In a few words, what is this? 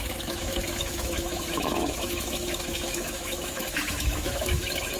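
running water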